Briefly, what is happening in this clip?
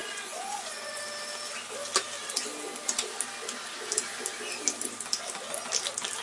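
Breaded pizza rolls sizzling and crackling as they fry in hot oil in a wok.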